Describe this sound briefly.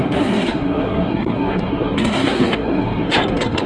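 Electric arc welding on a steel frame: the arc crackles and sizzles in several stretches.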